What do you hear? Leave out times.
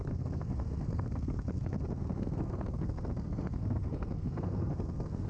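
Wind rushing over the microphone with a vehicle's engine and road noise beneath, loud and steady.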